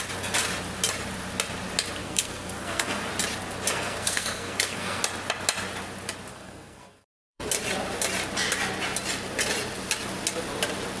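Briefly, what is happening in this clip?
Mutton and its stock boiling and frying hard in a large metal karahi over a high gas flame, being cooked down (bhuna) on high heat. A metal spatula knocks and scrapes against the pan again and again as the meat is stirred.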